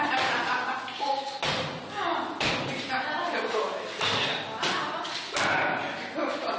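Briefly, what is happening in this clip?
Paint-loaded boxing gloves punching a canvas stretched on a wall.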